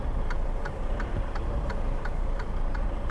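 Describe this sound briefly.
Semi tractor's diesel engine running at low revs, heard from the cab.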